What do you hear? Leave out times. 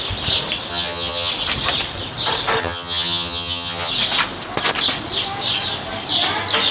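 Small birds chirping continuously in a dense chorus of short, high notes.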